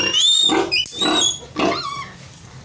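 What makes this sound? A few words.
piglet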